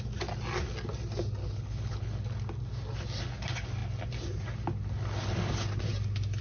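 Light rustling and a few soft taps from a cardboard shipping box and its plastic-wrapped packing being handled, over a steady low hum. A sharp tap comes right at the start and another about five seconds in.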